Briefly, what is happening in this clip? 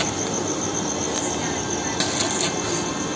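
Crickets chirping in a steady, high, pulsing trill, with scattered short clicks and crackles over a low background hiss.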